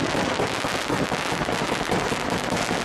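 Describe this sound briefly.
Fireworks barrage: a dense, continuous run of launches and crackling pops from ground-fired fan-pattern fireworks.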